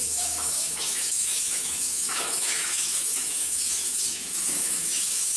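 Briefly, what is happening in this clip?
Water spraying and splashing in a small tiled shower as a man washes his hair and face, a steady hiss with a few brief splashes.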